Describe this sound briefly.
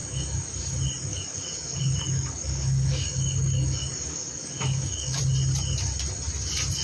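A cricket chirping.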